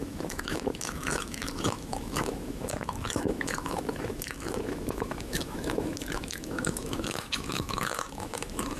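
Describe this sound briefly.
Close-miked biting and chewing of spicy marinated raw crab (yangnyeom gejang): a dense stream of small crunches and crackles as the thin, brittle shells break and the meat is chewed.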